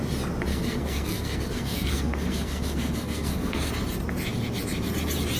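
Chalk writing on a blackboard: faint scratching strokes with a few light ticks as a word is written out, over a low steady hum.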